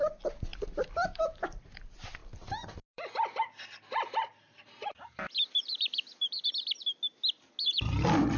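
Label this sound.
animals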